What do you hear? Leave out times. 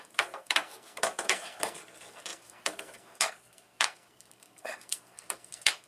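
Rapid, irregular clicking and knocking of stiff Romex electrical cable being yanked and twisted by hand and knocking against a tabletop, as the wires held in a wire nut are strained.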